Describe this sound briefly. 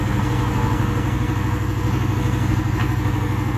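Large engine of a sand-dredging barge running steadily at working speed with a fast even pulse, driving the suction pump as the barge draws up sand.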